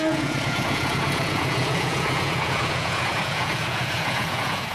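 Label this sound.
train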